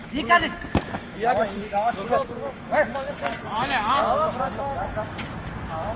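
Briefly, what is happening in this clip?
Men's voices calling and shouting across a football pitch during play.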